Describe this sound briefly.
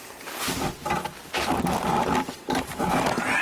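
Camera handling noise.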